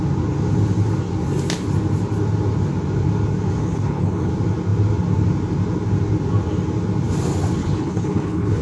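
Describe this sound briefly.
Steady low rumbling background noise with a few sharp clicks.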